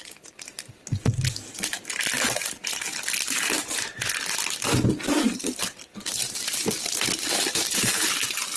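Packaging of a Pokémon card collection box being torn open and handled: irregular crinkling, tearing and rustling that gets denser in the second half, with a soft knock about five seconds in.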